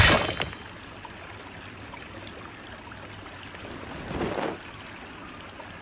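Sword blade stabbing into stone ground: a loud, sharp impact with a brief metallic ring. About four seconds in comes a softer, short swell of noise. A stream trickles steadily underneath.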